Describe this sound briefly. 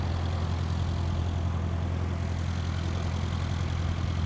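Cessna 150M's Continental O-200 four-cylinder engine and propeller at low taxi power.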